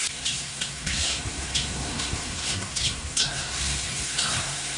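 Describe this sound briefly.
Chopped onions sizzling in hot oil in a kazan, with a steady hiss.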